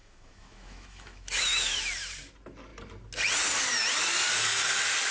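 Handheld electric drill run twice on a car door's inner panel. The first is a short burst about a second in whose pitch falls as it winds down. The second run starts a little past halfway, rises in pitch as it spins up, and keeps running steadily.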